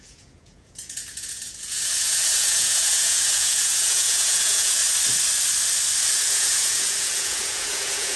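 Granular CO2-adsorbent media (Fauna Marin Skim Breeze) being poured from a tub into a clear reactor tube: a steady rushing hiss of pellets streaming in. It begins with a few scattered crackles about half a second in and eases off slightly near the end.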